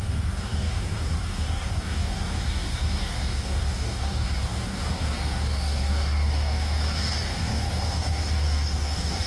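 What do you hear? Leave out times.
High-speed catamaran ferry's engines running hard as it pulls away from the berth.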